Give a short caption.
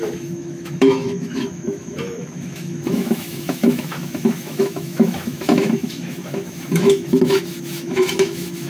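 A spoon scraping and clinking against a large metal bowl as grated-corn batter is scooped out and poured into corn-husk cups.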